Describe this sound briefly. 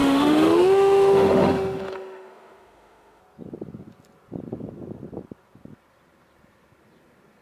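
Electric motor and propeller of an A.R.O. model Fox RC glider under power at launch, its whine rising in pitch as it speeds up.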